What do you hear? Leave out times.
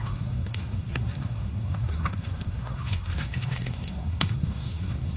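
Small twig-and-ash fire crackling with scattered sharp pops, over a steady low rumble.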